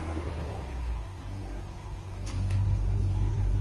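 BMW M850i's 4.4-litre twin-turbo V8 idling, its low hum getting louder about two and a half seconds in.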